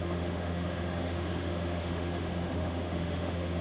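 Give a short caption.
Kubota DC-105X rice combine harvester running under load as it harvests rice, its diesel engine giving a steady low drone that slowly fades as the machine moves away.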